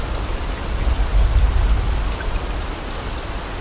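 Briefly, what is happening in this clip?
Steady rain sound, an even hiss with fine pattering drops.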